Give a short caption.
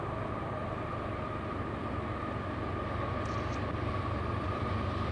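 Diesel freight train approaching behind a Canadian Pacific lead locomotive: a low engine and rail rumble that grows steadily louder.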